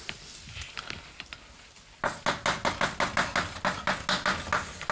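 Chalk tapping and scraping on a blackboard as words are written: after a near-silent start, a quick run of sharp taps sets in about two seconds in, roughly six a second.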